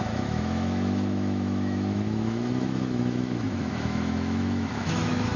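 Polaris RZR side-by-side's engine revving up and down in repeated pulses as it crawls over rocks and tree roots, pitch rising and falling with the throttle.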